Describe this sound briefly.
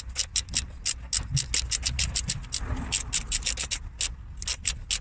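Socket ratchet clicking as an alternator mounting bolt is undone, with some scraping of the tool on the bolt.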